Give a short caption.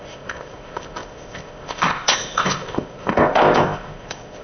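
Clicks and light rattles of a throttle cable and its plastic and metal fittings being handled and routed across the engine bay.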